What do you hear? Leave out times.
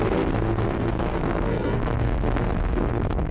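Vehicle engine accelerating through several gear changes.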